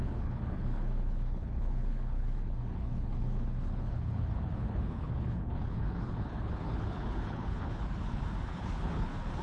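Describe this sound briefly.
Steady low drone of the ferry's engines and machinery with a constant hum.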